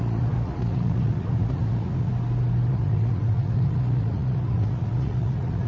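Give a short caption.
A steady low droning hum with an even hiss over it, unchanging throughout.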